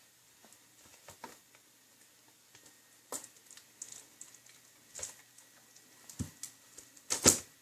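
Scissors snipping and plastic shrink-wrap crinkling as the wrapping is cut off a DVD box set: faint scattered clicks and rustles, with a soft thump and then the loudest sharp click a little past two-thirds of the way through.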